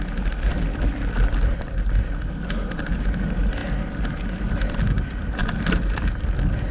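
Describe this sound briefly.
Wind rushing over the microphone of a camera riding along on a moving mountain bike, with the bike rattling and a run of sharp clicks from the bike over rough ground part-way through.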